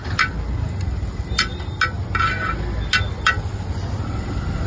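Metal utensil clinking against a flat iron griddle: sharp ringing taps in pairs, three pairs about a second and a half apart, over a low steady rumble.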